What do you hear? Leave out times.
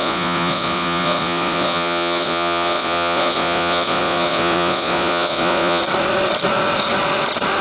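Metal lathe running a facing cut.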